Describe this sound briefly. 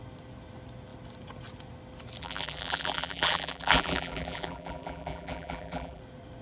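Foil wrapper of a Bowman baseball card pack being torn open and crinkled by hand.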